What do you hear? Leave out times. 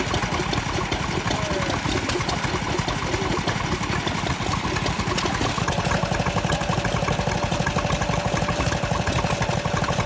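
Vintage stationary engine running steadily, a fast even run of firing beats.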